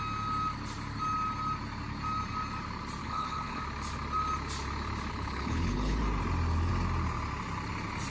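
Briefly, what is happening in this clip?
Fire engine reversing.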